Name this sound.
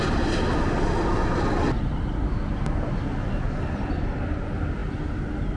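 traffic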